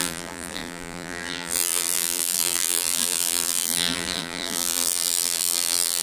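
Water spraying from a handheld trigger spray head onto a chili plant's leaves over a sink, in three spurts with short pauses: a brief one at the start, then two longer ones from about one and a half seconds in.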